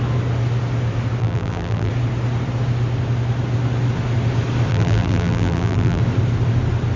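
A steady low mechanical hum over a constant rushing noise, unchanging throughout.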